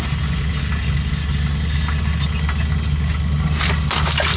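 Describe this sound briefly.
A steady low mechanical hum, with a few sharp clicks and knocks as an ice-fishing rod and reel are handled to bring up a small crappie.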